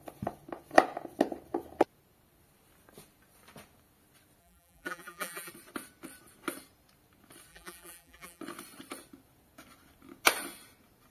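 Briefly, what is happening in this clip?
Hand screwdriver driving screws through a plastic smoke-detector mounting plate into a ceiling: irregular clicks, creaks and scrapes.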